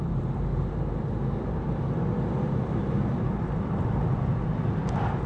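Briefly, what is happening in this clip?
Steady road and engine noise heard from inside a moving car, deep and rumbling.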